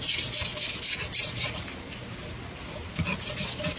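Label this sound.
pencil on paper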